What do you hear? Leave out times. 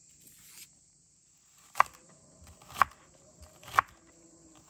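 Steady high-pitched insect chorus, with sharp knocks in two runs.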